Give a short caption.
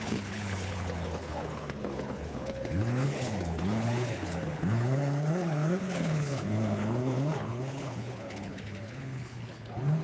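Off-road rally buggy's engine revving hard on a dirt track.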